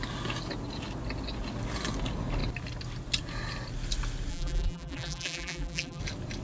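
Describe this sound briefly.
A person chewing a mouthful of pizza with a crunchy crust, with soft crunches and wet mouth sounds coming in irregular small clusters.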